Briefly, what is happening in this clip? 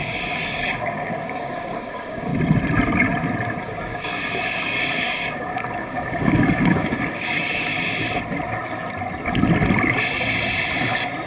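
Scuba diver breathing through a regulator, heard underwater.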